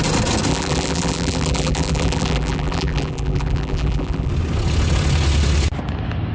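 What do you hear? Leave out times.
Automatic car wash heard from inside a pickup truck's cab: water spray and soft-cloth brushes scrubbing over the windshield and side windows over a steady low rumble.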